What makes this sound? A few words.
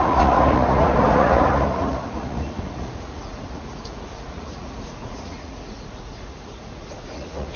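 paint cups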